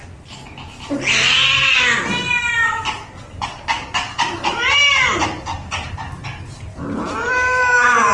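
A cat yowling in distress as a small dog mounts and holds it down. There are three drawn-out cries, each rising and falling in pitch: a long one about half a second in, a shorter one midway, and another starting near the end.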